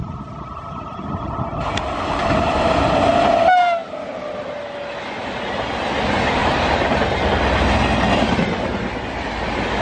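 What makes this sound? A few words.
train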